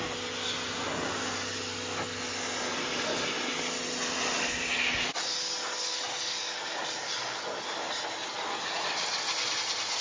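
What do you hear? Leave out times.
Pressure washer running and spraying a high-pressure water jet onto a generator's metal fuel tank and engine: a loud, steady hiss over a steady hum.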